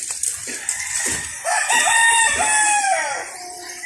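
A rooster crowing once, one drawn-out multi-part crow of about two seconds starting near the middle, after a few faint taps.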